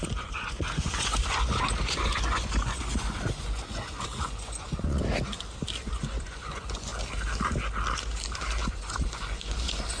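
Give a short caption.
Footsteps and running dogs crunching over dry corn stubble and dead leaves: an irregular patter of crunches and rustles, over a steady low rumble of wind on the microphone.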